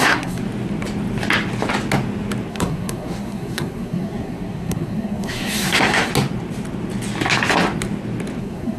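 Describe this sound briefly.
Metal lock pick scraping and clicking against the pins inside a pin-tumbler lock cylinder held under a tension wrench: irregular small clicks and short scrapes, a few louder clusters of them.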